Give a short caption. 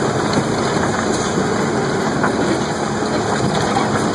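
1978 Ford Fairmont wagon driving, heard from inside the cabin.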